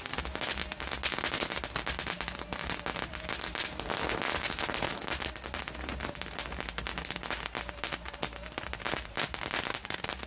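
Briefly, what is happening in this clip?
Feistel Star Kids Category F1 crackling fountain burning: a hissing spray of sparks over dense, rapid, irregular crackling pops.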